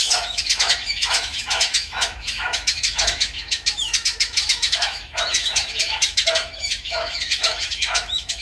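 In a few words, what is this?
songbird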